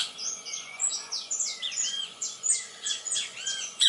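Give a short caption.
Bird-like chirps and squawks in busy clusters.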